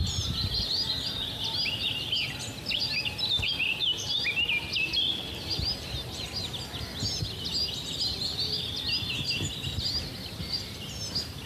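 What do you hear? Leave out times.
Small birds chirping in a busy, overlapping chorus of short, high calls.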